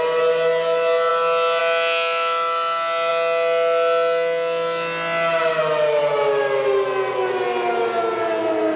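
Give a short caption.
ACA Allertor 125 rotating electromechanical warning siren sounding the wailing Attack signal.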